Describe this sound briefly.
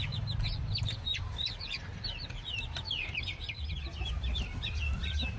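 Baby chick peeping.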